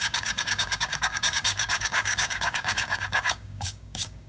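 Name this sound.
scratch-off ticket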